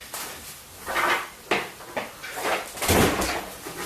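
Door and handling noises: several short scuffs and rustles, then a loud knock of a door about three seconds in.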